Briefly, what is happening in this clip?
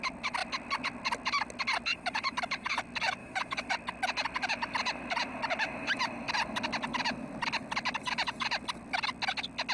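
Red-breasted nuthatch nestlings calling inside the nest box.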